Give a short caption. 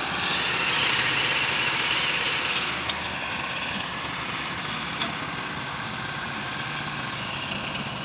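Massey Ferguson tractor engine running steadily.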